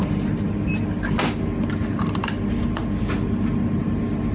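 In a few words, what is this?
milkshake machine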